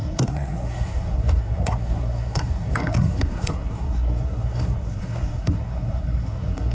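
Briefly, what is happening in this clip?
Irregular clicks and knocks of a metal socket extension bumping against plastic trim and body metal as it is worked up behind a side panel.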